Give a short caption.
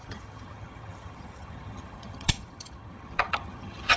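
Small metal brake-linkage parts clinking and tapping against the mower's steel frame as they are handled and fitted.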